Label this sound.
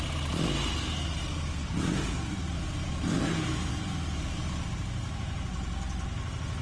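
motorcycle engine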